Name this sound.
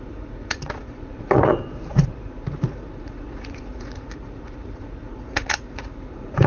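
wire handling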